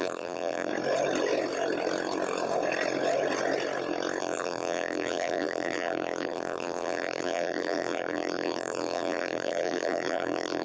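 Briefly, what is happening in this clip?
Motorcycle engines running hard as riders circle the wooden wall of a well-of-death drum.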